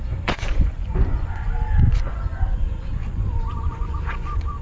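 A chicken clucking in a quick run of about seven short notes near the end. Before it, a sharp snap about half a second in and a dull thump around two seconds in.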